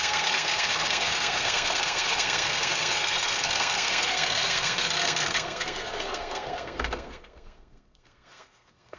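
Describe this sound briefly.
Milwaukee M18 cordless drain snake running, its spinning cable working into a clogged 1½-inch kitchen drain line, with a steady whine over loud mechanical noise.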